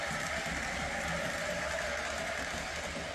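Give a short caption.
Lionel 1615 switcher model locomotive running on its track: a steady motor and gear whine with light clicking from the wheels.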